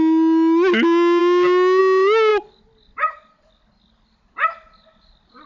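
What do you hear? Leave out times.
Three long, loud howls, each held at an even, slowly rising pitch, with a dog barking between them in short single barks and quick runs of barks.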